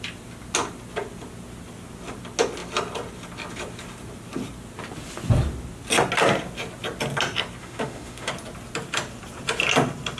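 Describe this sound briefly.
Defroster ducts being worked loose and pulled out from under a car's dash top by hand: scattered clicks, knocks and scraping of plastic on metal.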